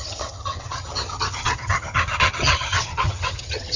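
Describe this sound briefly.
A Nova Scotia Duck Tolling Retriever panting hard and quickly close to the microphone, winded from running after a ball.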